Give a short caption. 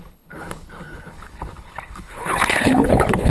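Water churning and splashing around a Traxxas Summit RC truck driving through a river.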